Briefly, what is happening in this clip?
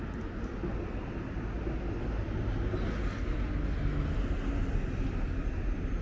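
Steady road traffic from cars and trucks passing on a multi-lane city road.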